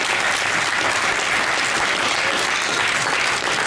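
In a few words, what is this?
applause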